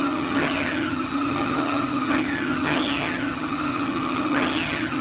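Triumph Daytona 675's three-cylinder engine idling in neutral and blipped four times, each rev rising quickly and dropping back more slowly to idle.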